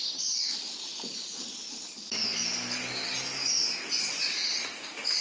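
High-pitched, irregular chirping of small animals, with a faint low hum coming in about two seconds in.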